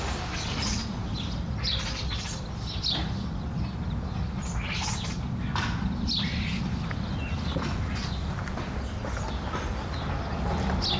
Rue de Bourbuel, Niévroz, France - A walk along the street
birds, cars, tractor, sound of my footsteps on the pavement.
Tech Note : Sony PCM-M10 internal microphones.